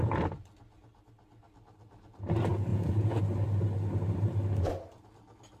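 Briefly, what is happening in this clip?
Wash motor of a Whirlpool 8 kg semi-automatic washing machine humming as it drives the pulsator through the gearbox, with a hand pressing down on the pulsator as a load.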